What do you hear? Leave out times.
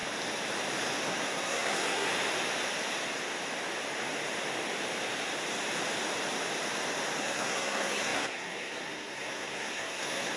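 Steady rush of ocean surf and moving water.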